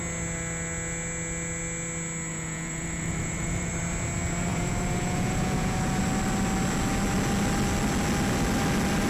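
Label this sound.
RC plane motor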